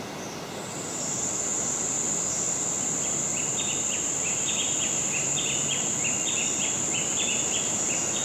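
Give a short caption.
Rainforest insects making a steady, high-pitched shrill drone that breaks off briefly and resumes.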